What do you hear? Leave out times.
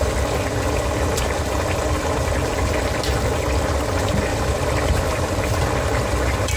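Rice cooking in tomato sauce in a pan, bubbling steadily at a simmer, with a few short sharp clicks now and then as pieces of fried fish are laid in.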